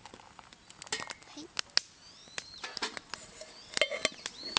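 Irregular sharp clicks and snaps, with two short high arching whistled calls.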